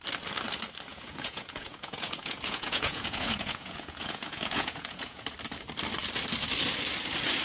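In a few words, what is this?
paper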